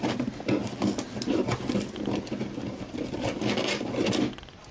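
A stiff cardboard box being worked open by hand: a busy run of scraping, rustling and sharp cracks from the tight flaps, with the loudest cracks about four seconds in.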